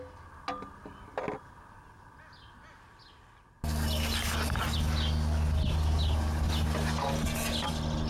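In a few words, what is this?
machine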